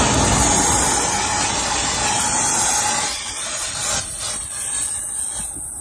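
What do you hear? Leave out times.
Aerosol can of ant and roach insecticide spraying into a wall crack.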